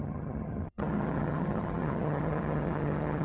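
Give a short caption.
Fortschritt E-516B combine harvester running, a steady mechanical drone of engine and threshing machinery.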